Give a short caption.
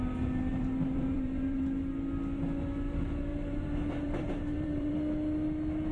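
Sagami Railway 8000 series electric train under power.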